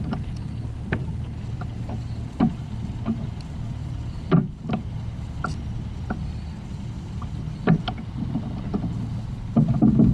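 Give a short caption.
Water lapping against a plastic Hobie kayak hull as an angler plays and nets a hooked Columbia River spring Chinook salmon. Scattered knocks and clatter from the rod and landing net come through it.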